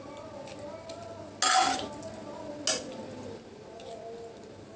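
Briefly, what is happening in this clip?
A metal spoon clinking against a serving dish as food is spooned in.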